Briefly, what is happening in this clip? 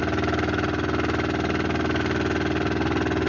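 Outrigger fishing boat's engine running steadily under way, holding one unchanging pitch throughout.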